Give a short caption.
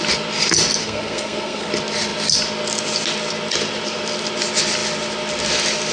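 Packaging being opened and rustled, with irregular clinks and knocks of metal parts being handled as a disc brake conversion kit is unpacked.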